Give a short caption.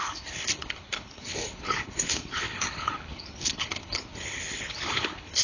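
Dry twigs clicking and snapping as kindling is laid over a bed of charcoal to start a fire.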